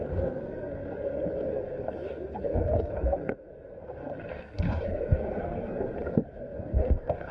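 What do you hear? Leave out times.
Water rushing and gurgling over an underwater camera moving just below the surface, with a steady low hum underneath and several brief loud splashing surges as the surface churns over it.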